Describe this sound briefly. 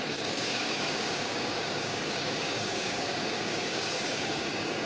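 Jet aircraft engines running, a steady rushing roar with a faint continuous whine.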